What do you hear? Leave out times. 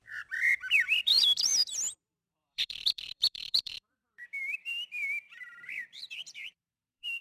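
High whistling and chirping calls in short bursts, some gliding up and down in pitch, broken up by abrupt cuts and brief silences.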